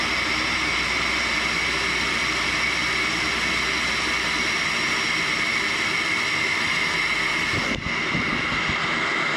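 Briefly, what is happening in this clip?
Tool and cutter grinder running a thin cutoff wheel for sawing carbide, with its dust vacuum going: a steady whooshing hiss with a high whine.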